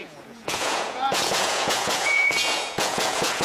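Handgun gunfire: many sharp shots in quick succession, each followed by a short echo.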